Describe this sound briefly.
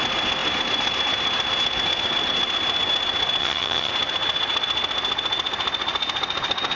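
English Electric Class 20 diesel locomotive running as it moves slowly along the track, a steady engine noise with a high whistle that wavers slightly in pitch.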